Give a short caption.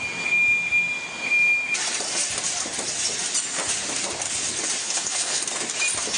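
Industrial twin-shaft metal shredder.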